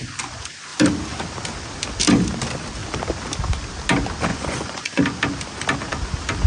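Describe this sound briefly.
Handling of jointed tent poles and tent fabric: scattered metallic clinks, clicks and knocks as pole sections are pulled out and knock together, with rustling of the fabric between them.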